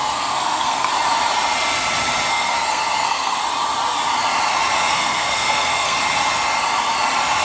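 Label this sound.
hair dryer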